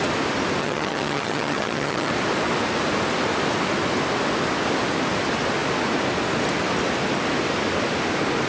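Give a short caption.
Waterfall rushing steadily down granite cascades, an even, unbroken rush of water.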